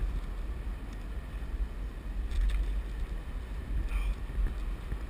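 Muffled low rumble from an action camera being moved in its housing, with two brief hissing rustles about two and a half and four seconds in.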